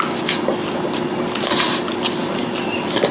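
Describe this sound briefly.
A pug chewing and biting watermelon: irregular short clicks and smacks of eating go on throughout, with a faint steady hum behind them.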